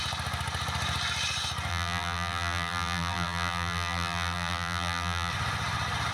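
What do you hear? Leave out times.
Engine of a portable sawmill running steadily.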